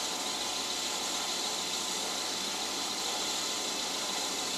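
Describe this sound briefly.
Metal lathe running as the cutting tool turns a taper on a spinning round bar, fed by the compound slide.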